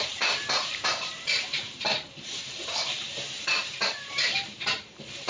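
A person eating eggplant dip, boiled eggs and fresh greens by hand: irregular sharp clicks and smacks, a few each second, from chewing and from fingers picking food off the plate.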